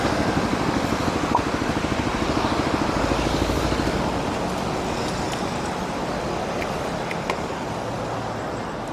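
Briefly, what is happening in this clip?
Steady street traffic noise with a vehicle engine running close by, and a few short light clicks over it.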